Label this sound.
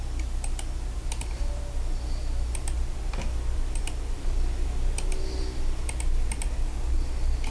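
computer keyboard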